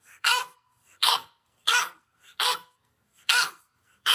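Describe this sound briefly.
English bulldog puppy play-growling at its bed.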